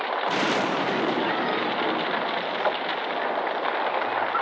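A large fire burning: a dense rushing noise with scattered crackles, which swells and brightens about half a second in.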